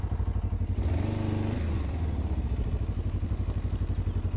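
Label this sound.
motorcycle engine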